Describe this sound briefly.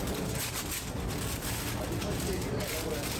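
Busy café ambience: background voices and the clatter and rustle of counter work.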